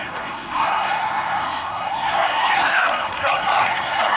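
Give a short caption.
Ultimate frisbee players' voices, several people talking and calling out at once with their words overlapping.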